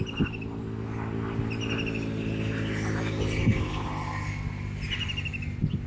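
An engine running steadily at idle, with birds chirping in short trills a few times over it.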